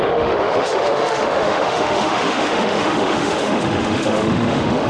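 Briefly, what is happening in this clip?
Mitsubishi F-2B fighter's single F110 afterburning turbofan, a loud steady jet roar as the aircraft manoeuvres overhead.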